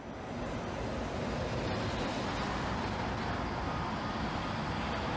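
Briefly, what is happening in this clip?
Trenitalia D445 diesel-electric locomotive approaching slowly, its diesel engine running with a steady rumble that grows louder.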